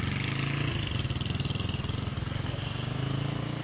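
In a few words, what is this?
motorcycle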